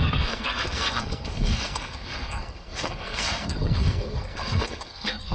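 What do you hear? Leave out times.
Footsteps swishing through grass, with rustle and irregular low thumps from handling of a handheld camera held by someone walking.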